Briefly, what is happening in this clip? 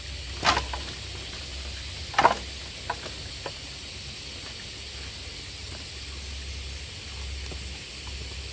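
Outdoor ambience: a steady high hiss, broken by a scattering of short sharp clicks and knocks.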